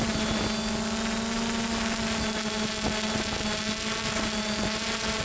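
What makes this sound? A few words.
drone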